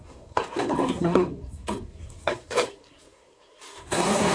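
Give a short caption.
Cordless drill drilling into aluminium angle framing.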